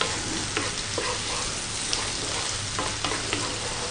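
Chopped onion and garlic frying in oil in a pan over above-medium heat, a steady light sizzle. A wooden spoon stirring them adds short scrapes and taps every so often.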